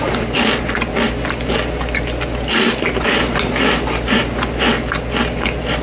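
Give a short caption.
Crisp Orion Oh Gamja potato snack sticks crunching: a string of irregular crackly crunches.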